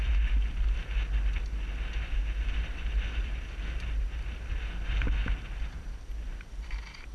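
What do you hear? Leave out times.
Wind buffeting a helmet-mounted camera microphone during a mountain-bike ride, over the hiss and crunch of tyres rolling on a dirt and gravel trail, with scattered small knocks and rattles.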